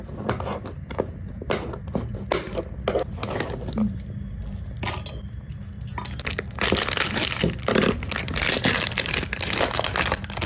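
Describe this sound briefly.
A knife chopping on a plastic-covered table.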